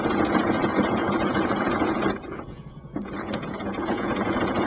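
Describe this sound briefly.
Domestic sewing machine running steadily, free-motion quilting stitches through a quilt.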